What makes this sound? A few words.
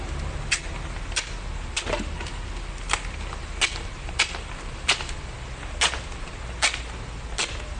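clicks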